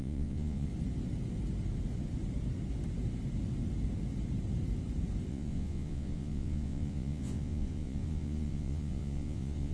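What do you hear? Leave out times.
Steady low rumble of an airliner's engines and rushing air, heard from inside the passenger cabin.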